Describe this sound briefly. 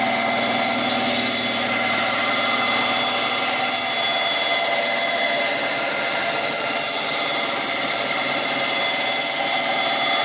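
Ryobi 9-inch benchtop band saw running steadily, its blade slowly ripping a long test cut through a plywood board fed along a straight edge, to check for blade drift after the guide and thrust bearings have been set.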